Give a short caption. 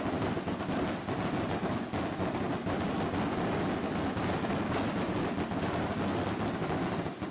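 A dense, unbroken barrage of firework rockets (cohetes) going off at close range: continuous crackling and banging, very loud throughout with no pause.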